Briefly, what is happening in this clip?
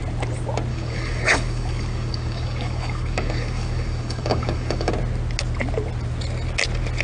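A small hooked bass reeled in to the side of a boat on a spinning reel: faint water splashing and light clicks.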